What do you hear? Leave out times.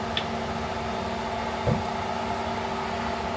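Induction cooktop running under the heating wok: a steady electrical hum with a cooling-fan whir.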